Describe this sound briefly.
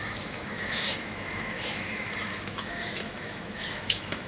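Eating by hand: fingers kneading rice and curry on a steel plate, with soft wet squishing and chewing.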